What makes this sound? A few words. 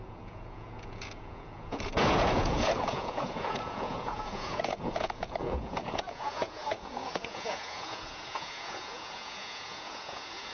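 bus crash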